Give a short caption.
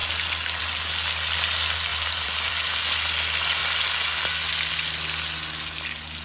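Fish frying in hot oil: a steady sizzle over a low hum.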